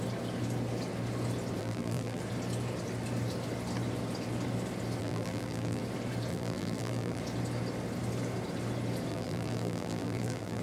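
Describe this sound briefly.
Reef aquarium water circulating, a steady running and trickling, over a constant low hum, with faint scattered drip-like ticks.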